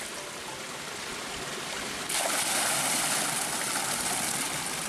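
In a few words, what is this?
pouring water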